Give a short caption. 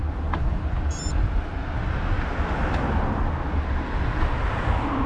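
Wind rumbling on the microphone of a road bike on the move, with motor traffic on the road.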